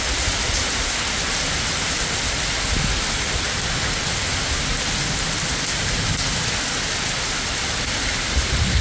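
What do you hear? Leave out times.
Steady rain falling on a wet road.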